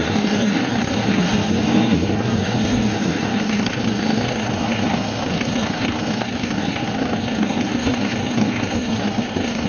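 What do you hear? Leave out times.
Mitsubishi L300 pickup's diesel engine idling steadily.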